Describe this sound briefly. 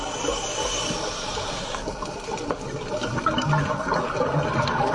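Churning, bubbling water noise picked up by a camera underwater.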